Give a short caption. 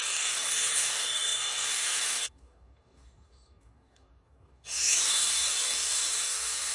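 DeWalt angle grinder running with a steady high whine, its disc grinding the steel teeth of a hedge trimmer blade to sharpen them.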